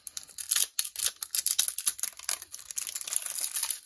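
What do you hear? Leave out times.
Plastic packaging crinkling and tearing as a ceiling fan blade is unwrapped. The first stretch has only scattered light taps and rustles.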